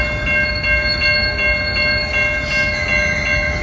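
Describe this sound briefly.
Railroad crossing bell ringing steadily and repeatedly while a freight train of boxcars rolls through the crossing.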